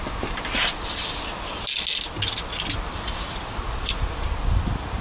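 Light metallic clinks, rattles and a few scrapes of hand tools being handled, the clearest scrape about one and a half seconds in, over a steady low rumble.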